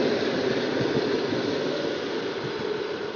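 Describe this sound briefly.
Passenger coaches of a train hauled by an EP20 electric locomotive rolling past, a steady rumble of wheels on rail.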